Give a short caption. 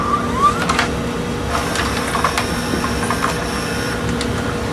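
LG V194H DVD/VCR combo's VHS tape mechanism with a steady hum underneath.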